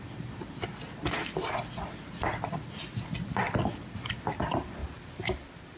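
A corgi gnawing a bully stick: irregular crunching, clicking chews. They start about a second in and stop near the end.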